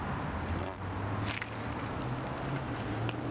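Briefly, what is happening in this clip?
A car under way: a steady low engine hum beneath loud, even road and wind noise, with a few brief sharp ticks.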